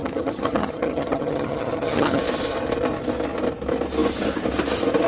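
Engine coolant running out of a radiator drain plug and pattering into a drain pan, over a steady hum.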